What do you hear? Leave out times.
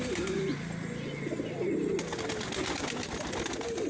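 A flock of domestic fancy pigeons cooing continuously, many low coos overlapping without a break.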